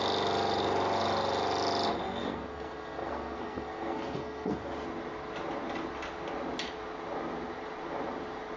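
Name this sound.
milling machine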